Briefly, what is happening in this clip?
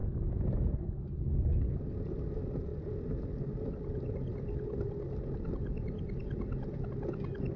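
Ride noise from a camera mounted on a bicycle rolling along a paved bike path: a loud low rumble of wind buffeting the microphone and tyre roar, with a steady hum and scattered light ticks.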